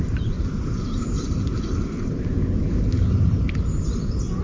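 Open-air ambience: a steady low rumble with faint, short high bird chirps several times and a couple of light clicks.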